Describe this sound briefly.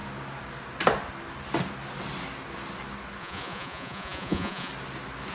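Cardboard packaging handled, with a few light knocks as the box flaps are opened.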